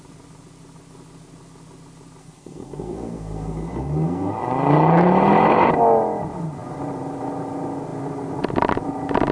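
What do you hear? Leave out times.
Ford Focus ST225's turbocharged five-cylinder engine heard at its tailpipe: a faint idle.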